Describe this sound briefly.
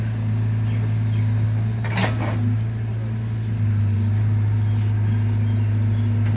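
Tracked excavator's diesel engine running steadily under load as the boom and bucket push the machine up out of a muddy pond.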